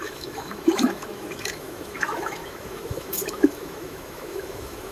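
Water trickling and dripping, with a few short splashes or knocks.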